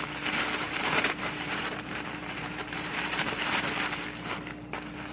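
Crinkly yellow packaging wrap being handled and pulled open by hand: irregular rustling and crackling, with a brief lull about four and a half seconds in.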